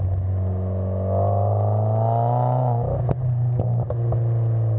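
2016 Subaru WRX's turbocharged flat-four heard through its exhaust while driving: the revs climb, the throttle closes about two and a half seconds in with three sharp pops, and the revs then fall away.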